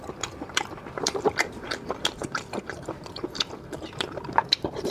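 Close-miked mouth sounds of a person chewing sea snail meat: an irregular run of sharp smacks and clicks, several a second.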